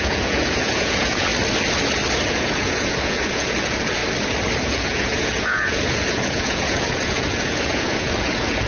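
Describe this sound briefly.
Steady outdoor background hiss with three short animal calls.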